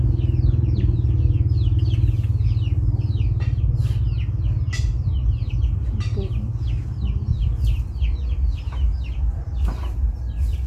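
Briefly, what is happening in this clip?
Chicks peeping.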